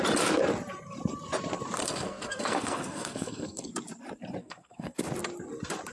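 Landworks electric utility cart, loaded with pallet wood, rolling over rough ground: irregular knocks, clatters and rattles from the steel mesh bed and the loose boards, loudest near the start, with a brief thin whine about a second in.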